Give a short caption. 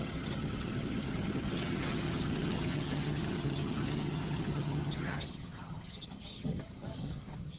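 Insects in the bush shrilling in a dense, steady high chorus.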